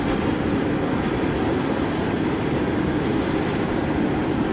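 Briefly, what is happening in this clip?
Airliner jet engines running, a steady low roar with no rise or fall across the airfield.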